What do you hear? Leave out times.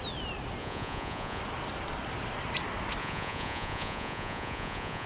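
Small ground-feeding birds, sparrows and quail, at a seed pile on pavement: scattered short high chips and ticks.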